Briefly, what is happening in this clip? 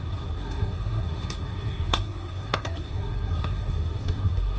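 Scattered light clicks and taps of plastic as hands and a blue-handled tool work at the battery on the underside of a Compaq laptop to take it out, over a steady low hum.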